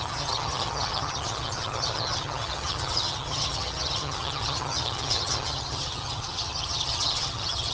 Berlin Wall of Sound, birds at Marienfelder Allee 080909
Berlin, Germany